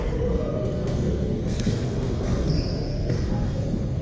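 Badminton rally in a reverberant gym hall: sharp racket-on-shuttlecock hits, roughly a second apart, and a brief high squeak of a shoe on the court floor, over a steady din of voices and play from neighbouring courts.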